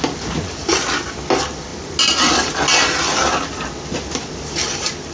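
Metal spatula stirring and scraping a masala of onions, tomatoes and green chillies frying in oil in a large metal pot, with a steady sizzle on a low flame. The spatula knocks against the pot about half a dozen times at irregular intervals.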